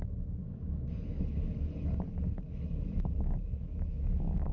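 Wind buffeting the microphone of a camera riding along on a moving bicycle: a steady low rumble with scattered clicks and rattles, and a hiss joining in about a second in.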